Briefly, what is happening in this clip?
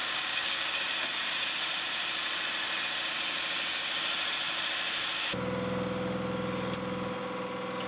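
Excavator-mounted hydraulic core drill boring into rock with water flushing: a steady, high-pitched grinding hiss.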